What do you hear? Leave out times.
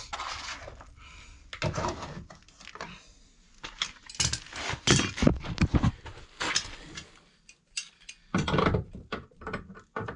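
Dirty water from a cracked-open radiator valve splashes through a drain catcher into a plastic bucket, over the clinks of pliers on the valve.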